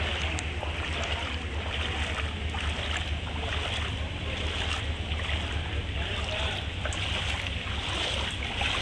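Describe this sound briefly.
Steady wash of rain and water noise over a flooded platform, with a low wind rumble on the phone's microphone.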